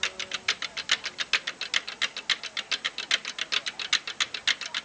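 A few people clapping, a thin patter of quick, uneven claps at the end of a band's performance.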